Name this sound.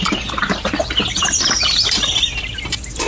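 cement mixer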